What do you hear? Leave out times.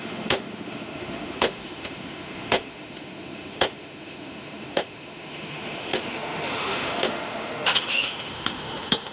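Hand hammer striking red-hot spring steel on a steel post anvil.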